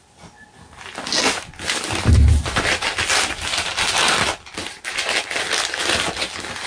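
Plastic mailing bag being handled and torn open: faint, irregular crinkling and tearing, with a dull knock about two seconds in.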